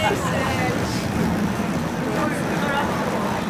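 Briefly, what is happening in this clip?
Spectators chatting in the background.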